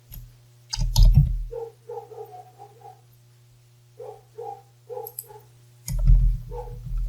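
Computer keyboard typing: short bursts of key clicks about a second in and again near the end, over a faint low hum.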